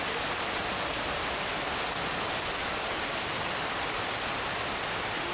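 Continuous splashing and churning of pool water as water polo players swim hard, a steady rushing noise.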